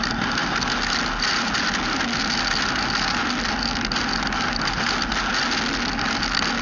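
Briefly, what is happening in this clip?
Steady, loud drone of a car driving on a wet road, picked up by a GoPro mounted on the vehicle.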